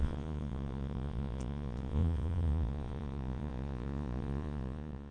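Road noise inside a moving car's cabin: a steady low rumble of engine and tyres on a wet road, with a brief louder low rumble a little over halfway through.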